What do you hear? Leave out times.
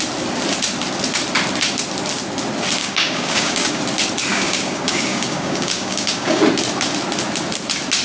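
Charcoal fire crackling and popping under a whole alligator gar roasting on the grill. It is an irregular run of sharp snaps over a low hiss.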